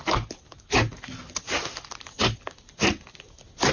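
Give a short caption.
Hands squeezing, poking and stretching a large mass of glossy pink slime: a steady run of sticky clicks, pops and crackles.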